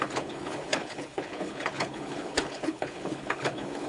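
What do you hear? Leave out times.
Sharp multifunction copier scanning a stack of documents through its document feeder: a steady motor hum with frequent irregular clicks and ticks as the pages feed through.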